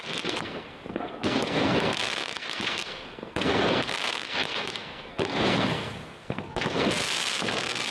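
Two Goldfinger consumer fireworks going off together: a string of sharp bangs every second or so, with a continuous crackling hiss of burning stars between them.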